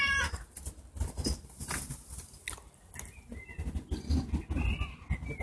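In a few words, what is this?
cat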